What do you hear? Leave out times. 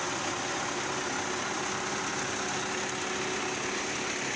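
Fire trucks' engines idling steadily at close range: a continuous, even running sound.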